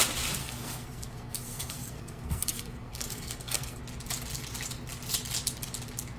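Hands handling trading cards and their foil pack wrappers: a quick, irregular run of small clicks and rustles as the cards are thumbed through.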